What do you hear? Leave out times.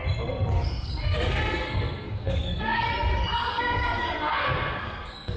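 Handball bouncing on a sports-hall floor amid players' footsteps.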